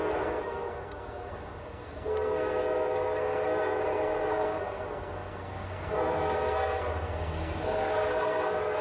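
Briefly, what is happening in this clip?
CSX diesel locomotive's multi-chime air horn sounding the grade-crossing signal: two long blasts, one short and one long. This pattern is the warning for the approach to a public road crossing.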